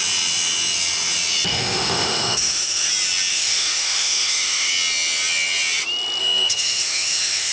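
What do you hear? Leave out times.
Angle grinder with a cut-off disc cutting through steel welds, a high whine over a harsh hiss, with short breaks in the cutting.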